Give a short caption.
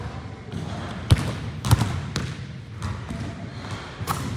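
Basketball dribbled and bouncing on a gym floor, sharp single thuds at uneven spacing, some clearly louder than others.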